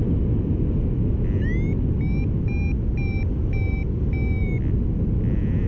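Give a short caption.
Wind rushing over the microphone in flight.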